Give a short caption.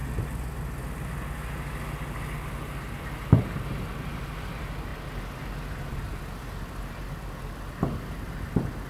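Distant aerial fireworks shells bursting.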